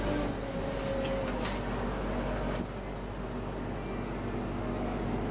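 Steady mechanical hum inside an enclosed Ferris wheel gondola, deep and even, with a few held tones over it and a couple of light clicks about one and a half seconds in.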